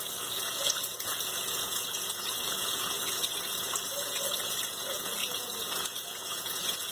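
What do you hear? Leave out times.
Consul Maré Super 10 kg washing machine.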